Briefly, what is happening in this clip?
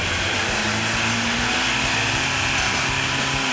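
Toyota Hilux ute's engine revving under load as it climbs a muddy slope in four-wheel drive. The revs rise and fall several times.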